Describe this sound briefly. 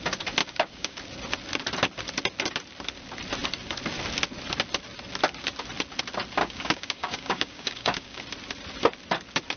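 Hailstones striking a vehicle's windshield and roof, heard from inside the cab: a dense, irregular hail of sharp knocks over the steady hiss of heavy rain.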